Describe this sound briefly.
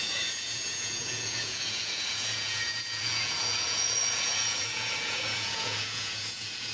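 Double-stack intermodal container cars of a freight train rolling past close by, their steel wheels squealing in several high, shifting tones over a steady rumble and rattle.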